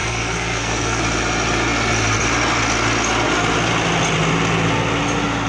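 Massey Ferguson 385 tractor's diesel engine running steadily as the tractor pulls a disc harrow past close by. It grows louder to a peak about two and a half seconds in, then eases slightly.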